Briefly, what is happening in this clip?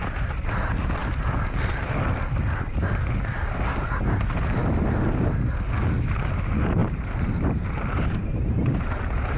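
Mountain bike ridden fast down a dirt trail, heard from a rider-mounted camera. Wind rushes over the microphone and the tyres rumble, with frequent short knocks and rattles from the bike over rough ground.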